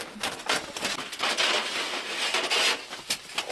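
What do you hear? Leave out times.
Metal stovepipe of a portable tent wood stove being handled and fitted into place.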